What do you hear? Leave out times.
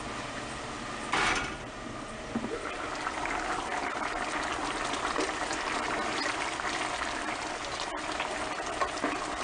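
Pot of lima beans simmering with a bubbling sound.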